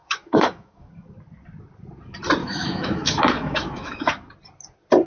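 Hands handling cables inside a PC case: a few small sharp clicks, then a couple of seconds of soft rustling and tapping about midway, and one more click near the end.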